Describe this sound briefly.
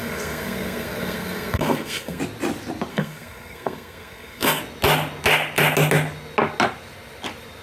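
Sharp metal-on-metal knocks: a steel pipe slipped over an electric fan motor's rotor shaft is knocked down to seat a ball bearing, with the rotor standing on a steel block. A few light taps come first.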